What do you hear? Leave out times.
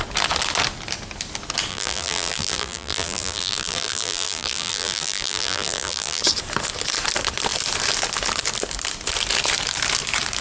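Clear plastic wrapping crinkling and crackling in quick, irregular bursts as hands handle it and peel it off a new notebook.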